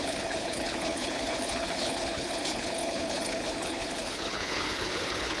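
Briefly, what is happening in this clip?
A New Holland tractor's diesel engine running steadily at a construction site machine.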